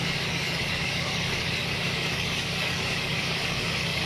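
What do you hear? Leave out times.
Single-cylinder stationary diesel engine running steadily, turning a large flywheel pulley and V-belts that drive the sawmill.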